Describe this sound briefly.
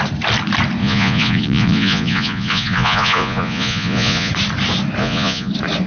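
Hands squeezing and rubbing bear-shaped rubber balloons: many short fingernail clicks and rubbery squeaks with a squishy sloshing, over a steady low hum.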